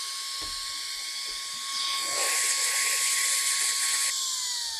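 Battery-powered USB-C brushless dust blower running at full speed: a steady high motor whine with a rush of air that grows louder about one and a half seconds in. About four seconds in it is switched off, and the whine falls in pitch and fades as the motor spins down.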